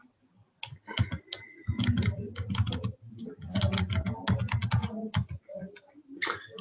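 Typing on a computer keyboard: a quick run of key clicks lasting several seconds, then a single louder click near the end.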